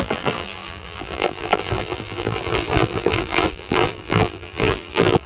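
Irregular crunching knocks and rustles in dry grass, roughly two a second, louder in the second half.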